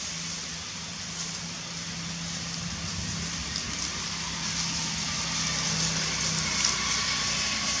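Steady low motor hum under a constant hiss; the hum weakens about six and a half seconds in.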